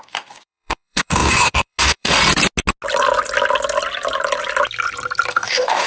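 A steel pestle mashes watermelon chunks in a glass with short wet squishes. Ice cubes clatter into the glass, then milk and matcha are poured over the ice in a continuous splashing pour.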